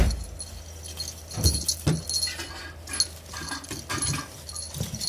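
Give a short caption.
Small bell on a feather wand cat toy jingling on and off as a cat bats at it, with light knocks and scuffs scattered through.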